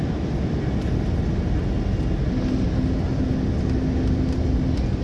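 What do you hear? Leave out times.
Cabin noise of an Embraer 190 airliner in flight, heard from a window seat: the steady rush of airflow and the General Electric CF34 turbofan engines.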